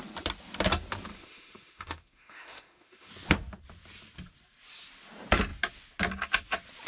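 Door of a small Norcold 12-volt galley refrigerator being handled and pushed shut, with a run of latch clicks and knocks, the sharpest a little under three and a half seconds in. Another sharp knock comes about five and a half seconds in.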